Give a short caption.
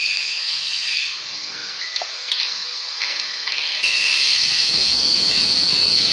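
Ryu RCO180 7-inch (180 mm) abrasive cut-off saw, 900 W, cutting through a steel bar.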